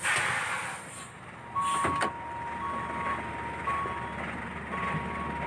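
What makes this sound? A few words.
backup alarm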